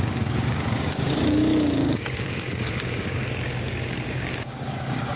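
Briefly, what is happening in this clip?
Small motorcycle engine running steadily as the bike rides along railway track.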